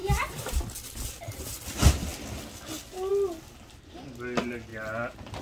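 Short snatches of a voice, with a single sharp knock about one and a half seconds in and a few soft thumps before it.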